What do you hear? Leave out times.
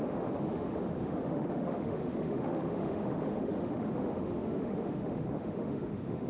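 Ford 7.8 L inline-six turbo diesel engine of a digger derrick truck running steadily.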